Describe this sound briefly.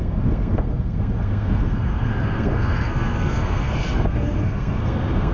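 Wind buffeting the microphone in a steady low rumble, over continuous engine and traffic noise from the harbour and bridge.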